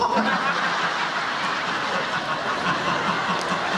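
Audience laughing together, a steady mass of laughter that swells about a third of a second in.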